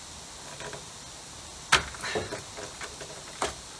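Hoses and yellow plastic push-in plugs being handled on a car's coolant expansion tank: one sharp plastic click about two seconds in, then a few lighter clicks and knocks.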